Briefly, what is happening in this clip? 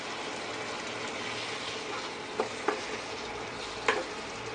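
Dried shredded beef frying in oil with onions and tomato in a frying pan, a steady sizzle, stirred with a spatula that knocks and scrapes against the pan at irregular moments.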